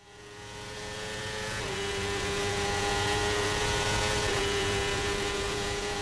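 A steady drone made of several held tones over a hiss, fading in just after the start and fading out at the end; its pitch steps down slightly about one and a half seconds in.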